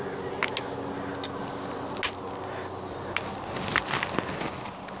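Carbon-fibre tripod legs being swung out through their leg-angle stops: a few sharp clicks of the angle locks, the loudest about two seconds in, with light handling rustle near the end.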